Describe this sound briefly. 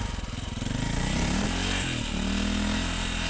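Dirt bike engine revving up and falling back over and over as the throttle is worked riding up steep, loose hillsides.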